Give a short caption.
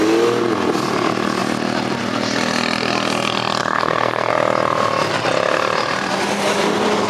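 Engines of off-road 4x4s revving, their pitch rising and falling repeatedly as they work through the muddy track.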